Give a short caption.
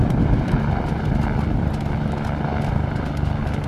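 Helicopter flying overhead.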